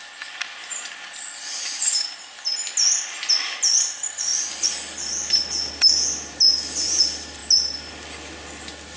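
A small songbird sings a quick run of short, very high notes, and a thin, even higher call repeats about every two and a half seconds. A faint low hum joins about halfway through.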